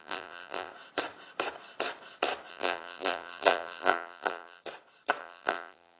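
Japanese chef's knife slicing garlic cloves on a wooden cutting board: about fifteen even knife strokes, a little over two a second, that stop about five and a half seconds in.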